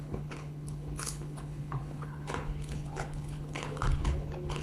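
Close-miked chewing and crunching of food, crisp cucumber slices among it, with scattered short crunches over a steady low hum. About four seconds in come a few soft thumps and rustles as hands pull apart a grilled chicken.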